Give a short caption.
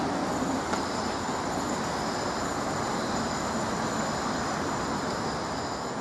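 British Rail Class 395 electric multiple unit running away along curved track, its wheel-on-rail rumble fading steadily as it recedes.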